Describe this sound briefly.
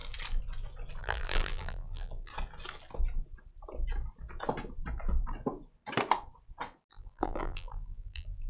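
A cardboard trading-card hobby box being opened by hand and its cellophane-wrapped mini boxes handled. There are many sharp clicks, scrapes and tearing sounds, with several longer stretches of crinkling plastic wrap.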